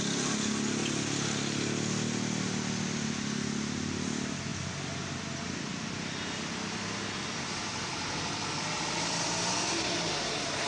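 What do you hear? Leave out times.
Road traffic passing close by: engines of passing vehicles rise and fall over a steady road noise.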